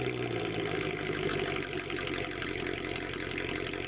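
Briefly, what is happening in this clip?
Mercedes-Benz W204 C63 AMG's 6.2-litre V8 starting cold, heard at its exhaust tips. A short crank, the revs flaring as it catches.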